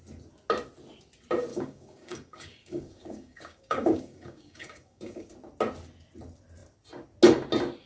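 Wooden spoon stirring thick chicken stew in a metal pot: a string of short, wet, squelching strokes with light scrapes against the pot, about two a second, loudest near the end.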